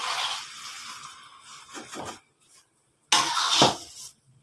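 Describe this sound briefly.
Metal spatula scraping across a nonstick pan as thick, sticky rice is stirred and turned over, in four separate strokes.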